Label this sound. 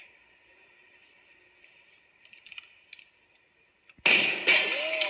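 pistol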